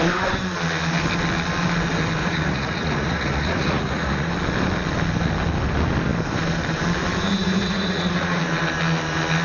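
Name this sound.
multicopter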